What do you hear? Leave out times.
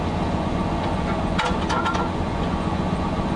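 Motorhome engine idling steadily, with sharp metallic clicks and clanks of a steel jack stand being set under the frame and its ratchet column pulled up.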